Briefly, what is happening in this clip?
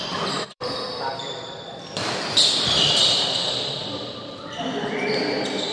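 Badminton doubles rally in a large, echoing sports hall: rackets striking the shuttlecock and players moving on the court, mixed with people's voices.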